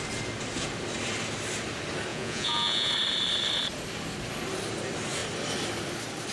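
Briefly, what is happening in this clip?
Double-stack intermodal well cars rolling past on steel wheels: a steady rumble with scattered wheel clicks.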